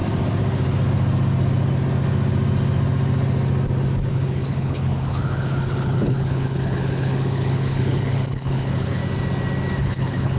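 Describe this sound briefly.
The fishing boat's engine running with a steady low hum.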